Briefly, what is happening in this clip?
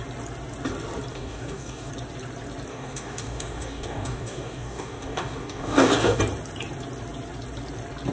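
Sliced ripe plantains sizzling in hot oil in a frying pan.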